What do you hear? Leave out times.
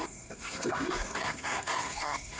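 Shallow paddy water splashing and trickling as the poles of an electric fish shocker are swept through it. Behind it, repeated short croaking calls in quick runs, typical of frogs in a flooded rice field.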